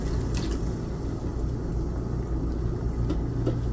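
Pan of fish broth, just topped up with cold water, simmering quietly on an electric stove: faint bubbling and a few soft ticks over a low steady hum.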